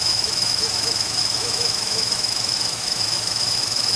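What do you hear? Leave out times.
Crickets chirping in a steady night chorus on one high pitch.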